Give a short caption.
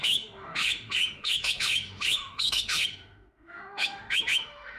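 Javan myna (jalak kebo) calling loudly in a fast run of sharp, harsh notes.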